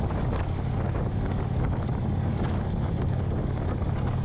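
Cruiser motorcycle riding at road speed: its engine runs steadily beneath a heavy rush of wind on the microphone.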